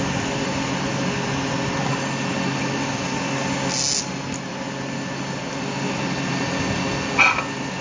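Electric fishing machine (a high-power inverter) running on the test bench: a steady hum and whir from its cooling fan and transformer. A short burst of high hiss comes about three and a half seconds in, a sharp click a few seconds later, and a longer hiss near the end.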